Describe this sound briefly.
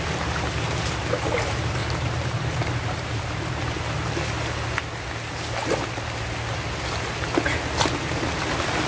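Steady rushing outdoor noise with a low rumble, broken by a few short knocks and splashes as a coconut fish trap is handled in shallow creek water.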